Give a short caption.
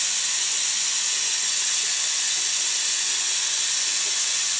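Kitchen tap turned on, water running steadily into the sink.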